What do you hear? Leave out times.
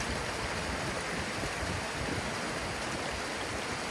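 Snowmelt creek running steadily over rocks, a constant rushing of water.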